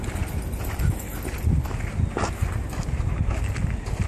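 Footsteps on a sandy path: irregular low thuds about twice a second, with one sharper click a little past halfway.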